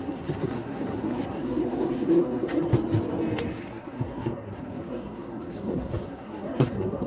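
A cloth rubbing and wiping over varnished wooden kitchen cabinet drawer fronts as they are polished, with a few light clicks.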